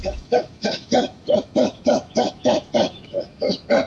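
Male chimpanzee pant-grunting: a rapid run of short grunts, about three a second, starting about half a second in. The call signals submission and making contact, given here by a male joining a group in the hope that others will share food with him.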